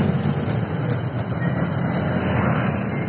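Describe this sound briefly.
Low, steady engine rumble from road traffic.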